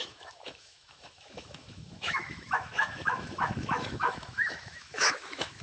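Pointer dog whining in a quick run of about eight short, high whimpers, over a low rustling noise.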